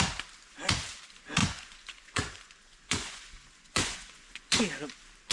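Chopping with a blade: about eight evenly paced blows, a little more than one a second, each a sharp crack with a dull thud under it.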